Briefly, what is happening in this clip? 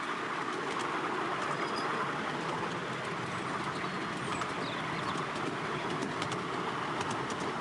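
Miniature steam train running along its track, a steady rumble and rattle of carriage wheels on the rails heard from an open carriage.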